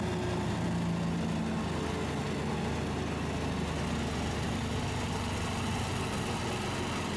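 Small engine of a trailer-mounted wood chipper running steadily at speed.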